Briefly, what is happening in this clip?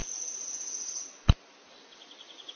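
Cattle mooing in two long calls, with birds chirping high above them.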